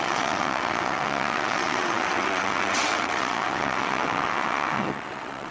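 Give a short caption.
Diesel single-decker bus running as it pulls past, over general street traffic, with wind rumbling on the camcorder microphone.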